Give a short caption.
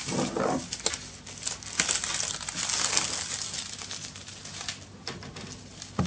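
Plastic shrink-wrap crinkling and tearing as it is pulled off an Apple Watch box by its pull tab, with the cardboard box handled and knocking lightly on the table a few times.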